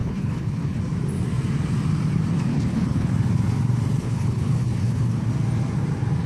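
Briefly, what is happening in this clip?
Steady low engine noise of road traffic running close by.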